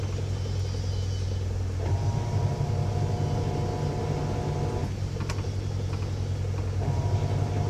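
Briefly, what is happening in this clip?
Electrolux EWT705WN washing machine spinning, heard from inside the drum: a steady low motor hum.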